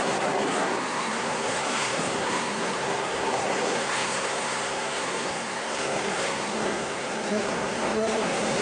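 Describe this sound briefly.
Wind and water rushing past a sailboat under way on choppy open water, over a faint steady low hum.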